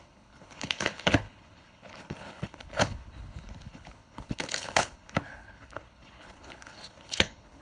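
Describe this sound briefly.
Grey duct tape being slit with a knife and ripped off a cardboard box: a string of irregular rasping tears with crinkling and scraping in between.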